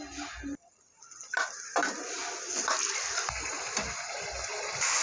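Raw chicken pieces going into hot ghee and masala in a kadhai: after a near-quiet start, sharp knocks from pieces landing and the spatula against the pan, then a steady sizzle that grows louder near the end as more chicken goes in.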